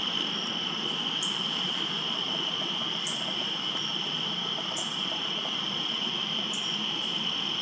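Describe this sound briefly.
Steady high chorus of night insects, crickets by the sound.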